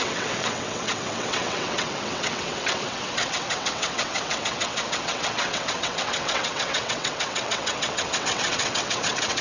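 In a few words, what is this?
sprinkler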